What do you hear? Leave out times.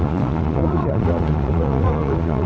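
Concrete mixer machine running steadily with a low, even rumble.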